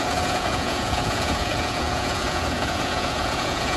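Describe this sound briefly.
Ballast regulator at work on the track: its diesel engine running steadily under a constant rushing noise, with a steady whine held throughout. It fades slightly as the machine moves away.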